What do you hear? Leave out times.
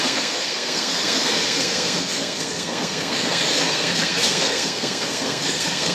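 FS E652 'Tigre' electric locomotive running through at speed with a long freight train of covered wagons, the wheels rumbling over the rails.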